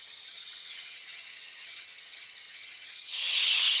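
Angle grinder with a hard grinding disc grinding the steel face of a cross peen hammer head, flattening and squaring it. A steady grind that grows louder and harsher about three seconds in as the disc bites harder.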